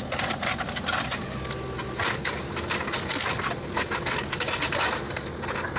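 JCB backhoe loader's diesel engine running steadily while its bucket rips into a bank of soil, roots and brush, with repeated cracking and crushing of wood and earth.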